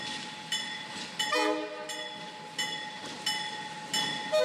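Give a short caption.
Diesel locomotive air horns sounding chords of several tones at grade crossings, in spliced clips. A long horn blast opens, and a crossing bell dings steadily with short horn blasts.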